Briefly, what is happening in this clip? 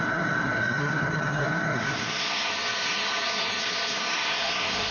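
A steady mechanical drone with a constant high-pitched whine, unchanging throughout.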